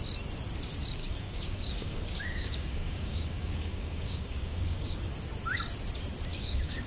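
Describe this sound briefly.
Insects chirping steadily.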